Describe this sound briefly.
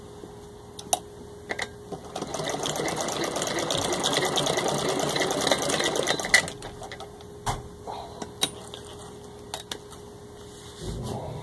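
1923 Singer Model 66 sewing machine, turned by hand crank, stitching through six layers of denim.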